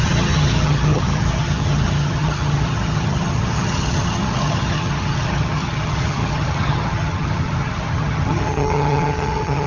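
A steady low rumble throughout. About eight and a half seconds in comes a single drawn-out animal call that rises briefly, then holds one level pitch for nearly two seconds.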